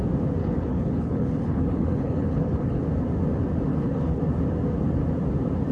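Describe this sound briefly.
Steady cabin noise inside an Airbus A320 in flight: an even rush of airflow over a low engine hum that stays at one level throughout.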